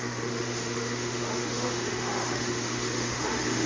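Saltwater aquarium equipment running: a steady pump hum under an even hiss of moving water.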